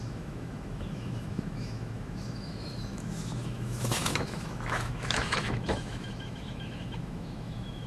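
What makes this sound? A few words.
handling noise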